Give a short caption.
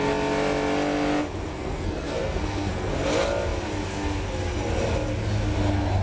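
Austin-Healey 3000's 2.9-litre straight-six racing engine at full throttle from the cockpit, rising in pitch through the gears with a short drop at each upshift, several of them.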